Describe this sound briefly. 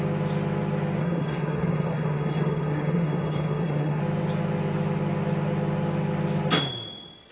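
Steady electric hum of a kitchen appliance's motor.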